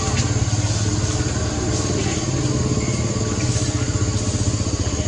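A small engine running steadily at idle: a low rumble with a fast, even throb.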